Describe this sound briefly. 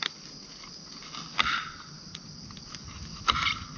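A knife cutting a soft white block into cubes on a small plate.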